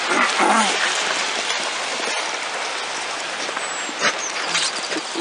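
Steady outdoor street noise, with a short animal-like call about half a second in and a few faint high chirps.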